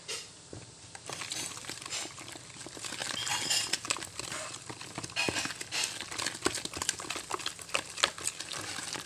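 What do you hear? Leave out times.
Spatula stirring beaten egg into creamed butter and sugar in a mixing bowl: a steady run of wet squelching and scraping with irregular small clicks as the soft dough is worked.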